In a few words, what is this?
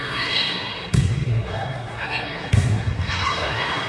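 volleyball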